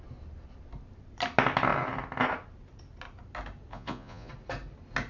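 Hard plastic handling noise as a GoPro in its clear plastic housing is fitted onto a plastic mount: a scraping rustle about one and a half seconds in, then a string of small sharp clicks and knocks as the mount's thumb screw is worked.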